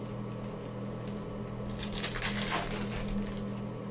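Football trading cards and foil card packs being handled and flipped through by hand: soft rustling and light clicks, busiest from about two to three and a half seconds in.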